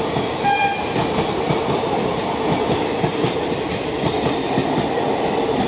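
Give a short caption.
An Indian Railways express passenger train's coaches passing close by at speed: a steady, loud rush of running noise with wheels clattering over the rail joints.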